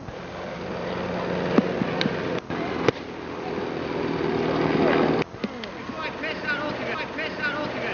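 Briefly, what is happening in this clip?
Outdoor background noise with faint, indistinct voices. The sound breaks off abruptly several times, each break a sudden jump in level.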